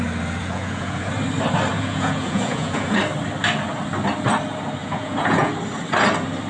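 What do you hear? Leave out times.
Sany crawler excavator's diesel engine running steadily under load while it digs mud out of a shallow trench.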